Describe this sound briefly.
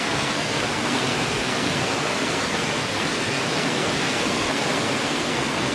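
Steady rain falling through woodland trees, an even hiss with an occasional faint drop tick, its low end cut by a high-pass filter.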